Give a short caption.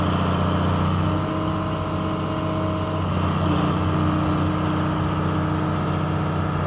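John Deere 690B excavator's 404 diesel engine running.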